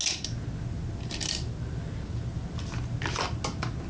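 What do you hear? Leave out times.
Makeup containers and brushes being handled.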